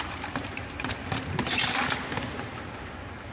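Ice cubes clattering out of a metal trophy cup into a plastic water cooler. It is a run of quick irregular clinks and knocks, thickest about one and a half seconds in, then tailing off.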